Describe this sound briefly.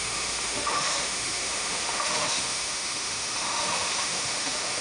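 Green masala paste sizzling in oil in a pressure cooker as chopped vegetables are tipped in and stirred, a steady hiss with a few short scrapes and knocks of the spatula against the pot.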